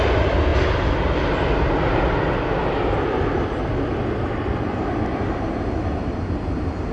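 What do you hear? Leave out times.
A Boeing 737-800's twin CFM56-7B turbofan engines at takeoff power as the airliner rolls down the runway, lifts off and climbs away.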